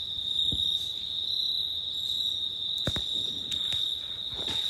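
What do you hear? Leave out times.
A steady insect chorus: one continuous high-pitched trill that holds level throughout.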